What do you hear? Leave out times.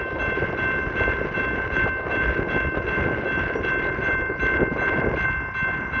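Grade-crossing warning bell ringing steadily, starting suddenly at the outset, over the low rumble of a coal train drawing near.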